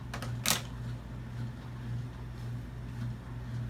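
A few sharp clicks and taps of makeup items being handled and set down on a vanity top in the first second, then a steady low hum.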